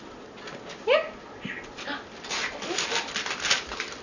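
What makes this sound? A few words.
wrapping paper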